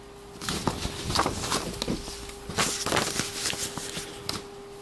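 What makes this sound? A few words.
paper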